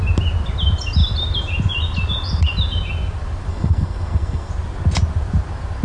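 A songbird sings one phrase of quick, short whistled notes lasting about three seconds. Two sharp clicks come near the middle and a couple of seconds later, over faint low thumps.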